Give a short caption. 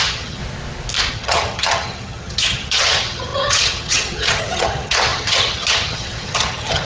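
Body percussion by a group of performers: claps, thigh pats and chest slaps in a fast, tightly synchronised rhythm of sharp strikes, some louder accents among them.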